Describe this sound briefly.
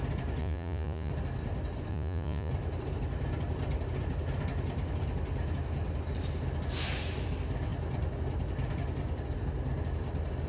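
Diesel-electric freight locomotive idling, a steady low engine rumble.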